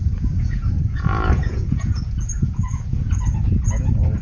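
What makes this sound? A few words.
wild dog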